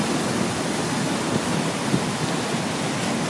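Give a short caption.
Storm-swell sea waves breaking and surging onto the shore and rocks in a continuous rushing wash.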